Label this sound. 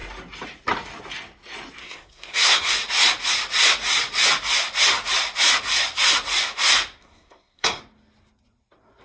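sanding board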